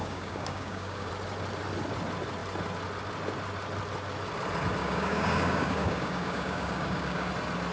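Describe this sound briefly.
Diesel pickup truck driving slowly on a rough gravel and snow track.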